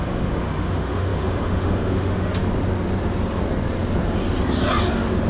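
Motorcycle engine running at a steady cruise with road noise while riding. A single sharp click a little under two and a half seconds in.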